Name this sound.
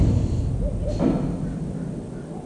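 bridge traffic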